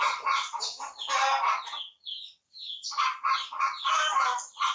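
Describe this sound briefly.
Baby monkey giving short, high squeaks and chirps in quick succession, broken by louder runs of rapid squealing calls.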